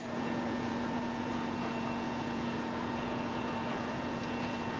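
Steady drone of heavy diesel machinery running at constant speed, with a hum that holds one pitch throughout.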